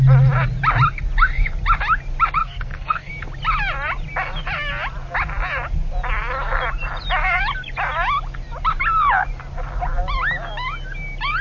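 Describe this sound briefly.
Coyotes yipping and howling, several high, wavering voices overlapping in rising and falling glides with short breaks between calls.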